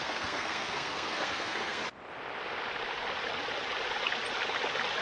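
Small mountain brook running and splashing over mossy boulders, a steady rush of water. The sound dips and cuts about one and a half seconds in, then the same rush comes back a little duller.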